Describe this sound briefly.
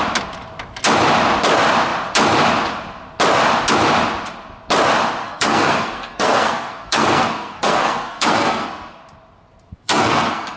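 A 9 mm Springfield Armory Hellcat pistol firing a long string of shots on an indoor range. The first few shots are spaced out.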